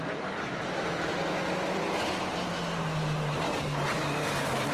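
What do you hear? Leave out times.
Rally cars at full speed on a gravel stage, three passes cut together: Mitsubishi Lancer Evolution and Subaru Impreza WRX turbocharged four-cylinder engines revving up and down through the gears, with tyres skidding and spraying gravel.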